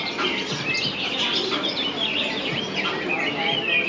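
Many caged birds chirping and calling at once, a dense overlapping chatter of short high chirps and warbles.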